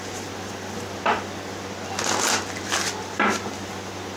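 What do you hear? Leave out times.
A deck of tarot cards being shuffled by hand.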